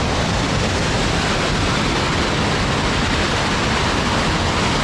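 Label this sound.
waterfall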